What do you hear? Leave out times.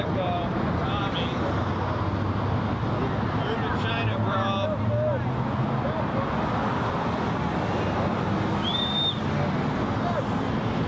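Road traffic passing through an intersection: a steady wash of car engine and tyre noise.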